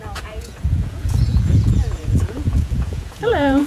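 Short snatches of a voice, one near the start and a stronger one near the end, over a low rumble with irregular thuds.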